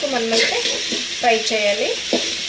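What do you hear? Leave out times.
Metal spatula stirring and scraping chopped okra around an aluminium kadai, clinking against the pan, over a soft sizzle of frying in a little oil.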